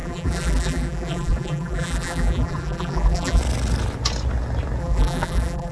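Kitten purring steadily while it suckles, a low continuous rumble, with faint small clicks and a brief louder bump near the end.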